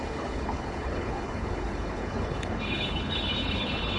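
Steady distant city traffic noise with wind rumbling on the microphone. About two and a half seconds in, a click and then a thin high-pitched tone that holds for over a second.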